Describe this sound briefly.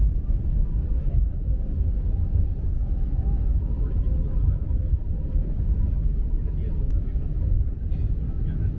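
Steady low rumble in the cabin of an Airbus A320-family airliner rolling out along the runway after landing and slowing toward the taxiway, with a few light clicks.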